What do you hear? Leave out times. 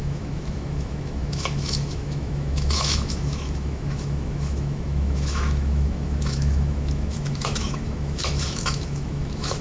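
Chef's knife chopping on a plastic cutting board, first light scattered taps through cabbage leaves.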